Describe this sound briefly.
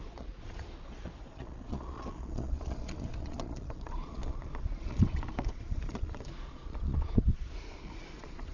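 Wind buffeting the microphone in a kayak on open sea water.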